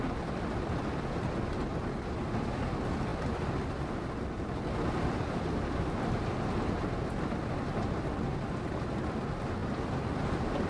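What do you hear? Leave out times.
Steady rainfall from a thunderstorm: a dense, even hiss of rain, rising and easing slightly in waves, with no distinct thunderclap.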